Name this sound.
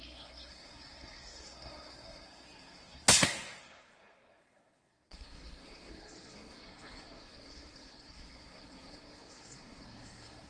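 rifle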